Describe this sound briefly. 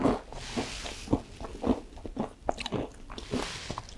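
Biting into and chewing cannoli.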